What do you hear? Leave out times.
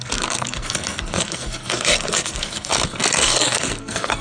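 Christmas wrapping paper being torn and crinkled by hand as a present is unwrapped, in irregular rustling rips.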